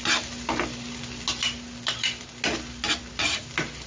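Minced garlic and onion frying in oil in a nonstick pan over medium heat, sizzling steadily. A metal spoon stirs them, scraping and tapping against the pan about three times a second.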